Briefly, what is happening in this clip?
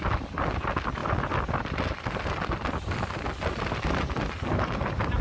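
Gusty wind buffeting the microphone on the deck of a moving cruise boat, over the steady rush of the boat's wake and engine.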